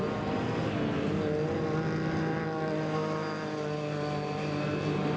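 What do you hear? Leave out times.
A Formula Student race car's engine driven around a skidpad course.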